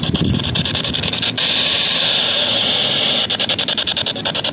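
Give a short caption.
P-SB7T Spirit Box radio scanning the FM band.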